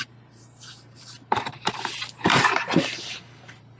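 Handling noise as a plastic die-cutting and embossing machine is lifted out of its cardboard box: a cluster of knocks and scrapes against cardboard, the loudest a sharp knock about halfway through.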